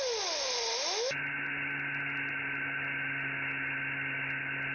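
Whine of the gas-turbine-driven 3D-printed blender's spinning rotor, dipping in pitch and rising again during the first second. It cuts off abruptly to a steady low hum with hiss.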